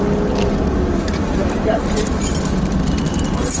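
Steady low rumble of a vehicle engine and road traffic, with faint light clinking in the second half.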